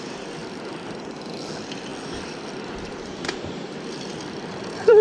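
Spinning reel being cranked steadily to bring in a hooked small rainbow trout, a continuous whirring, with a single sharp click about three and a half seconds in. Near the end comes a short exclamation that falls in pitch.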